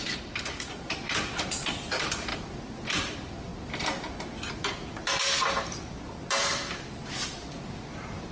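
Hand-tool work: irregular clicks, clatters and knocks of a ratchet wrench, nuts and metal and plastic parts as a pump is fastened onto a heat exchanger, with a cluster of louder clatters around the middle.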